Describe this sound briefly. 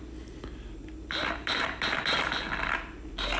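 Clicks and short metallic rattles from a Milwaukee M12 FUEL Hackzall reciprocating saw being handled, in two clusters mid-way.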